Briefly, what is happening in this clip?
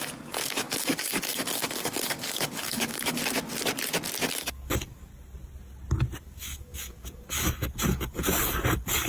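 Slime being stretched, kneaded and pressed by hand, giving dense, rapid sticky clicks and crackles.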